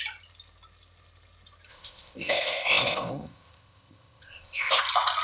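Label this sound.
pouring water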